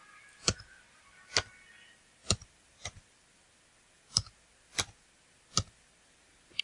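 Computer keyboard keys being pressed one at a time: eight separate faint clicks, about one a second, as an eight-digit number is typed in digit by digit.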